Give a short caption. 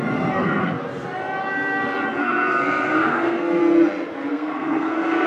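Several cattle mooing in long, overlapping calls.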